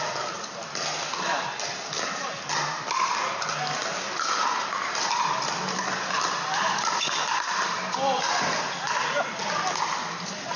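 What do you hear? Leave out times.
Pickleball paddles hitting plastic balls: many sharp pops scattered throughout, from several courts at once, over a steady babble of crowd and player voices in a large hall.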